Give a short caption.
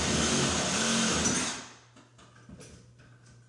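Reciprocating saw running and cutting through a fiberglass bathtub surround.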